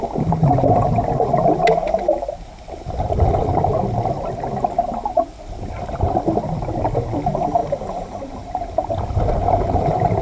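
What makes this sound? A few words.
water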